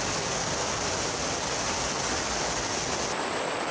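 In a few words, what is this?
rain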